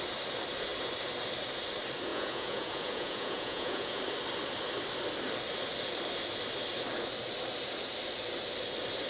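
Gravity-feed airbrush hissing steadily as compressed air sprays black paint onto metal in small dots. The hiss is high and even, swelling slightly a few times.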